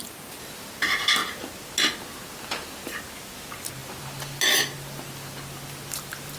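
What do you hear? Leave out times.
Serrated steak knife and fork scraping and clinking against a plate while cutting and eating cooked cod: scattered short clicks and scrapes.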